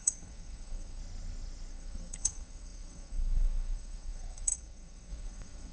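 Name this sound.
clicks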